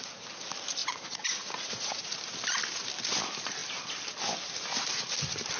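Two dogs playing tug of war: irregular light clicks and scuffles of claws and paws, with a few brief faint squeaks.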